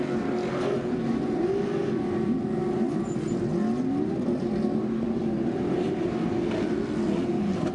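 Off-road race truck engines running hard on a dirt track, several at once. Their pitch rises and falls repeatedly as they rev up and shift.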